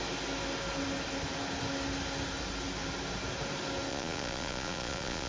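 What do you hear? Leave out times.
Boeing 777-200ER's two turbofan engines running steadily at taxi power: a broad rush with several held whining tones over it.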